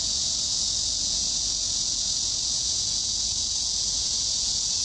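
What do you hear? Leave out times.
A loud, steady, high-pitched insect chorus that holds without a break.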